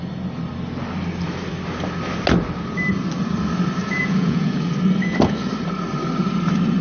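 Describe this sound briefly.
Car doors of a Toyota Prius.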